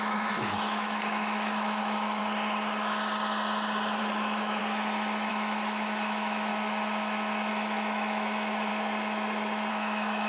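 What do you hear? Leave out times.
Harbor Freight electric heat gun running steadily, a constant fan rush with a low hum, blowing hot air onto a stick of hot-melt glue to soften it.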